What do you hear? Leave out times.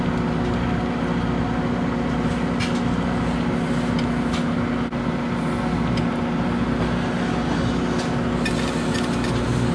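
Steady low kitchen hum.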